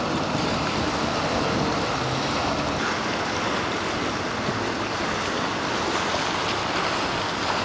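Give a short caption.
Boat engines running as powerboats pass through choppy water, under the wash of waves and wind buffeting the microphone.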